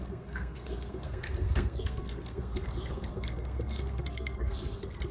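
A toy water dispenser's plastic tap clicking as it is pressed, with a thin trickle of water running into a small paper cup.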